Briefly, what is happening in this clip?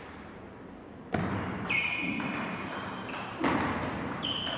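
Table tennis ball being played in rallies, clicking off the paddles and pinging on the table with an echo.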